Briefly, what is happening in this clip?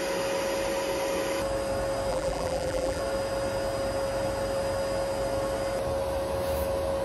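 Insects chirring steadily over a low rumble.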